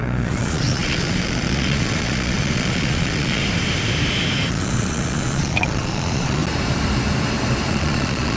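Steady hiss over a low hum, with one faint small click about six seconds in.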